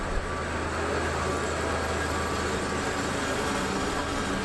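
MÁV class M62 diesel locomotive's two-stroke V12 engine running as the locomotive passes, a steady low drone. A higher hum joins in near the end.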